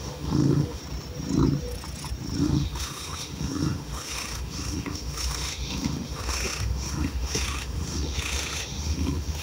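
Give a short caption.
Domestic cat purring while having its chin scratched.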